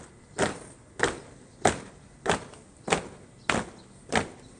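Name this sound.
marching footsteps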